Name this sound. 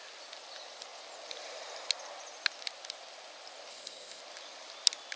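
steam train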